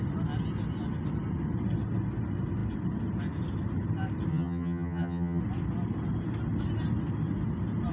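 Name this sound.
airliner cabin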